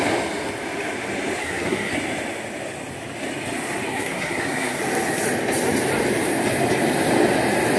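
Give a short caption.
ED2T electric multiple unit rolling into the station: steady wheel-on-rail running noise that builds as the carriages pass close by.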